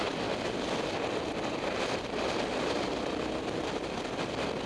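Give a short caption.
Motorcycle engine running steadily under way, mixed with wind noise on the microphone.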